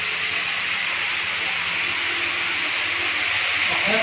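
Reverse-osmosis water purifier running: a steady hiss of water flowing through the filters, with a faint low hum from the unit's pump.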